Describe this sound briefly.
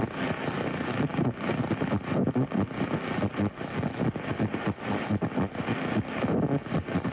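AM radio tuned to 1020 kHz hissing and crackling with static.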